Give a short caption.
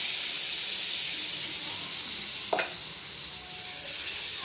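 Tamarind water sizzling as it hits the hot oil and fried small brinjals in a steel kadai.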